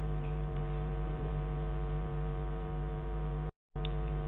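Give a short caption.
Steady electrical mains hum in the sound system.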